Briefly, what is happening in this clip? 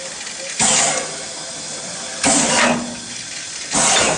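Hunslet Austerity 0-6-0ST saddle-tank steam locomotive with its steam-driven Westinghouse air-brake pump panting.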